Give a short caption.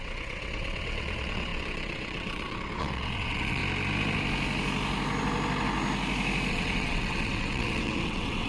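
Vehicle engine running steadily while one vehicle tows a stuck boring-rig pickup out of deep sand on a rope.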